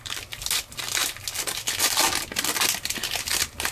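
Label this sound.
card pack wrapper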